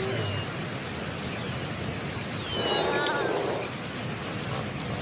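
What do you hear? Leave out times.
A steady high-pitched insect drone, crickets or cicadas, fills the background, with scattered short bird chirps. A few louder pitched animal calls break in.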